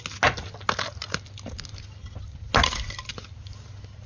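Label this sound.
blows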